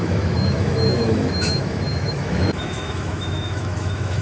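A vehicle engine running steadily with a low hum, while a short high-pitched beep repeats about twice a second. A few light metal clicks come in the first half, from universal-joint parts being handled.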